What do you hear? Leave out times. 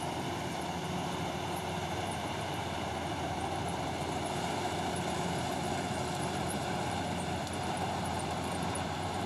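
Marksan MS-1200 Mudmaster crawler combine harvester running steadily while cutting and threshing standing grain: a continuous machine drone.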